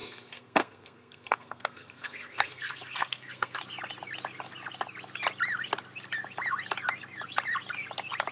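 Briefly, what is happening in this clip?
Birds chirping over a pasture, mixed with clicks and knocks from a hand-operated polyethylene pipe butt-fusion machine being worked on a pipe joint.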